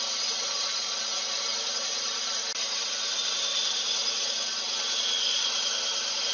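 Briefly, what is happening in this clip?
Band saw running steadily with its blade cutting through a thick pine board along a curved line, a constant motor hum under the cutting noise. A couple of whines slide downward in pitch during the cut.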